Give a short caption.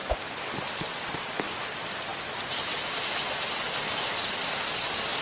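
Steady rain falling, an even hiss with scattered sharper drop ticks.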